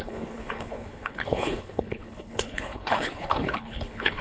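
Footsteps walking on an asphalt road, a loose run of taps and scuffs. A faint steady hum sits underneath and stops shortly before the end.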